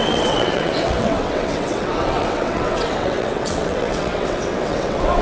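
Ambience of a large indoor sports hall: a steady low murmur with faint distant voices, growing louder about five seconds in.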